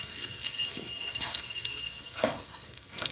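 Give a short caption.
A spatula stirring and pressing milk-soaked fried bread pieces in a kadhai as the milk cooks in, with a few separate wet scrapes and squelches at irregular moments over a low simmer.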